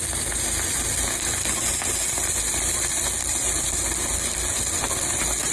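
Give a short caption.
Eggs and cheddar sizzling steadily between the hot plates of a closed Cuisinart Griddler contact grill.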